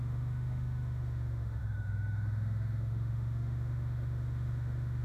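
A vehicle's engine running steadily at low speed: a low, even drone with a faint wavering whine above it.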